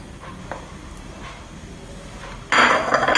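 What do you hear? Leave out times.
Glass kitchen bowls and dishes clinking and clattering.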